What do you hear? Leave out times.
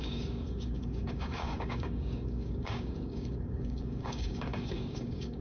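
Gloved hands working a raw leg of lamb, pressing garlic cloves into slits in the meat: faint handling noises with scattered small clicks.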